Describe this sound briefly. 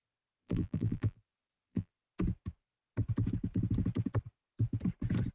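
Typing on a computer keyboard.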